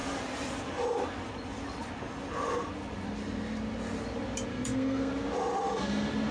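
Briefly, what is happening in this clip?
A man grunting and breathing hard with effort during a near-maximal one-handed pinch-grip lift of a 51.7 kg load on a 40 mm block.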